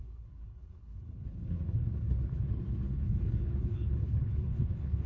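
Low road and engine rumble of a moving car, heard from inside the cabin, growing louder about one and a half seconds in and then holding steady.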